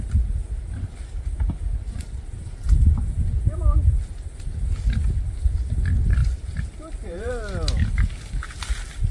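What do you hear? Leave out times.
Pigs foraging.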